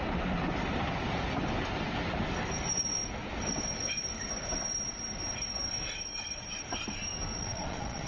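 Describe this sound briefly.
Passenger coaches rolling past, wheels clattering over the rail joints.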